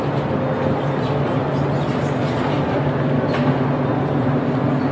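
Street traffic with a vehicle engine running steadily close by, a continuous low hum under general road noise.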